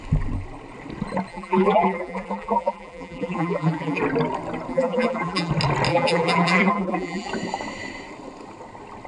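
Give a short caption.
Scuba diver breathing through a regulator underwater.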